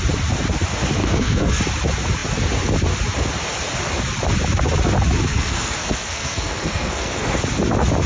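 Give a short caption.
Typhoon-force wind blowing in repeated gusts and buffeting the microphone.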